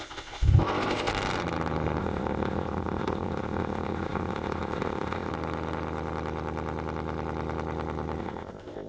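2018 Ford Mustang GT's 5.0 L Coyote V8 cold-starting through long-tube headers and a resonator-deleted H-pipe: the starter cranks briefly, the engine catches about half a second in with a loud flare, then settles into a steady idle. The idle dips briefly near the end.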